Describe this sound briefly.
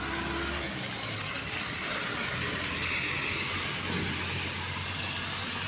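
Road traffic: vehicle engines running and cars passing.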